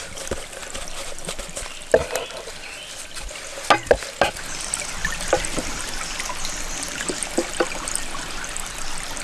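Stream water running and trickling, with a few sharp taps from dough work on a wooden board: one about one and a half seconds in, then three in quick succession about three and a half seconds in.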